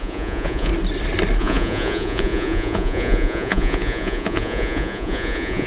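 Mountain bike riding along a dirt forest singletrack: steady rolling noise from the knobby tyres, with scattered clicks and knocks as it goes over the trail, one sharper click a little before the middle.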